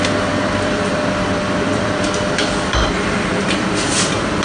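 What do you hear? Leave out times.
Silicone spatula scraping thick apple purée out of a stainless-steel blender beaker into a bowl.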